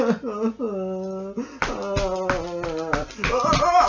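A man's voice giving long, drawn-out wailing cries that drop in pitch at their ends, followed from about two seconds in by a run of sharp clicks and taps among shorter vocal sounds.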